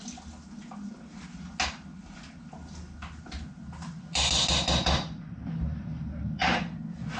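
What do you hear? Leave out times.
A spoon stirring chopped vegetables in a cooking pot: scattered knocks and scrapes of the spoon against the pot.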